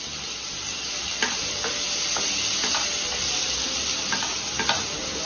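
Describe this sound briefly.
Chopped tomatoes and vegetables sizzling in a frying pan.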